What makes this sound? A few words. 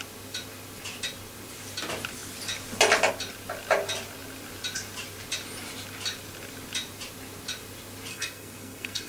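ticking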